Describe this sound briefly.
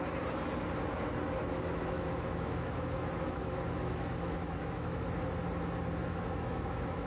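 Ship diesel engines running with a steady low drone.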